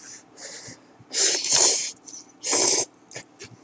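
A person slurping spicy curry ramen noodles, sucking them in with a rush of air: two short soft slurps, then two long loud ones about a second and a half and three seconds in.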